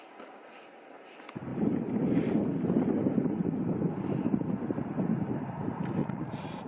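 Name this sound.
wind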